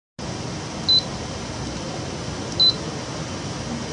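Key-press beeps from the touch-screen control panel of a Canon imageRUNNER ADVANCE C2220i as it is tapped with a stylus: two short, high beeps about a second and a half apart, over a steady low hum.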